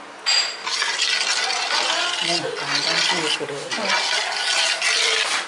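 Metal spoon stirring and scraping through thick vermicelli payasam in a steel pot. The scraping starts abruptly about half a second in and carries on steadily.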